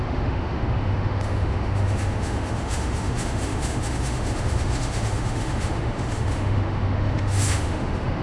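Hand tool scraping and carving foam in a run of short, quick strokes, with one louder scrape near the end.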